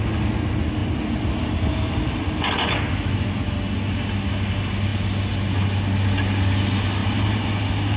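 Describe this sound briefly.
A motor vehicle's engine running steadily with a low, even hum.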